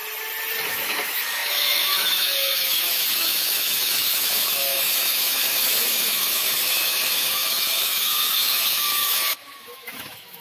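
Shovel scraping through wet cement-and-sand mortar on a concrete floor as it is mixed, a steady scraping noise that cuts off suddenly near the end.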